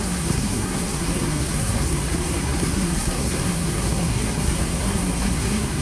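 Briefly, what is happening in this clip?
Helicopter engine and rotor noise heard from inside the cabin: a steady, loud, unbroken drone, strongest at the low end.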